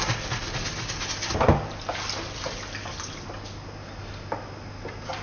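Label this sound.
toothbrush scrubbing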